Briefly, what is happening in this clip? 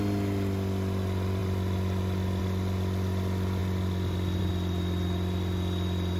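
Rotax 912iS fuel-injected flat-four aircraft engine and its propeller running on the ground at idle.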